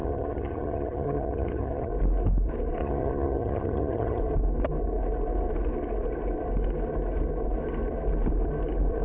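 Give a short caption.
Steady wind and road rumble from riding a bicycle, picked up by a camera mounted on the bike, with a constant drone running underneath.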